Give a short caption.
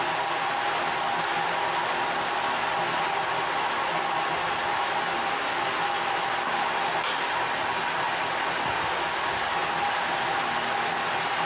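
Steady hiss of compressed air fed into a Ford 6.0L Powerstroke's high-pressure oil system, escaping through a leak; a faint steady tone runs through it.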